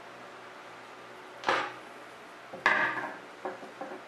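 Metal clinks and a clatter as a screwdriver works the glass-retaining hardware off a cast iron wood stove door. There is one sharp knock about one and a half seconds in, a louder ringing clatter about three seconds in, then two lighter knocks.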